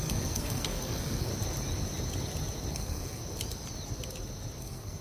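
Outdoor nature ambience: a low rumble under a steady high-pitched drone, with scattered faint ticks and a short chirp about three and a half seconds in. The whole bed fades out gradually toward the end.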